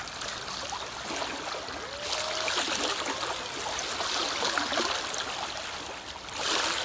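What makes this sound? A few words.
lake waves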